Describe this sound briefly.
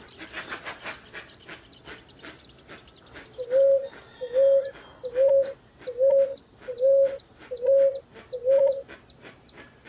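Bird calls.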